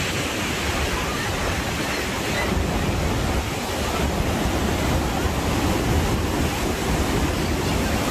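Steady roar of Niagara's Bridal Veil Falls pounding onto the rocks close by, with wind buffeting the microphone.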